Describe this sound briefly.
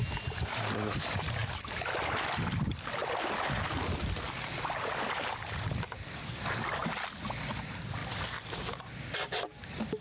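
Water splashing and sloshing with knocks and scraping of handling as a perforated PVC-pipe eel trap is lifted from flooded marsh grass and carried.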